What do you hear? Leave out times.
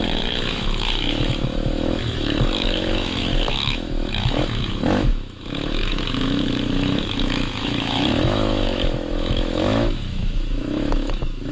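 Bored-out Honda CRF dirt bike's single-cylinder four-stroke engine revving up and down while riding over rough ground, with clattering and knocks from the bike.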